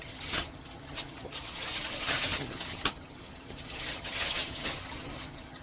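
Saree fabric rustling as folded sarees are picked up, shifted and laid down by hand, in several separate swishes.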